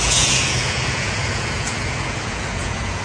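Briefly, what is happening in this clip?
Road traffic rumbling steadily.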